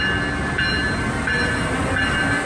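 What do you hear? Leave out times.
Amtrak ACS-64 electric locomotive departing.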